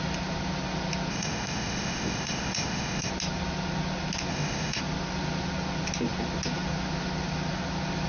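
Light, irregular clicks of a small screwdriver and plastic parts as the two screws holding an action camera's lens holder are undone, about a dozen in all, over a steady low hum.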